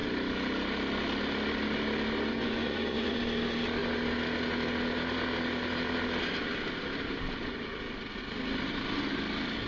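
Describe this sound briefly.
Single-cylinder four-stroke 9 hp Lifan engine of a Skil snow bike running while riding, heard from on board.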